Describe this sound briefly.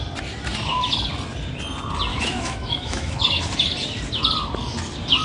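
Many birds chirping and calling together.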